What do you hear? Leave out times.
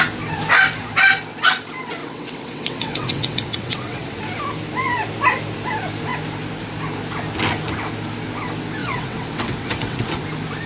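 Smooth coat Brussels Griffon puppy yipping in play.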